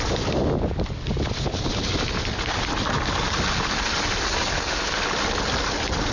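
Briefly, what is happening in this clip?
Wind buffeting the microphone over the rumble of a mountain bike riding a rough, muddy trail.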